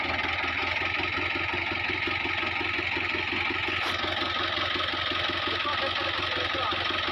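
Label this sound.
tractor engine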